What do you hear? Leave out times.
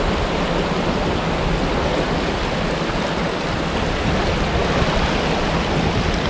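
Shallow rocky mountain stream running over stones and through a fence gate, a steady watery rush.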